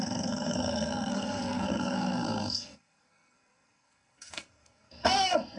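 A dog's steady, loud growl lasting about three seconds that cuts off suddenly, then after a pause a short yip and a loud bark near the end.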